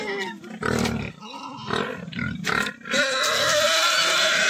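Pigs grunting and squealing for feed, then about three seconds in water is poured from a metal bucket into a plastic tub of wet feed mash, splashing steadily.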